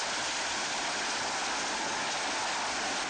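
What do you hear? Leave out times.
Steady, loud grating rush of a refrigerator cabinet sliding over asphalt with a rider inside, unbroken throughout.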